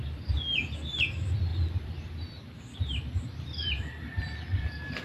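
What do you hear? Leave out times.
A bird calling with short chirps that slide down in pitch, repeated several times, over a steady low rumble.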